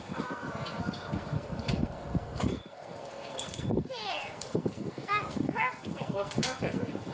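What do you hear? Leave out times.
Short unworded voice sounds, some high-pitched with rising and falling pitch, over scattered light knocks and shuffling as a metal garden arbor is handled and set in place.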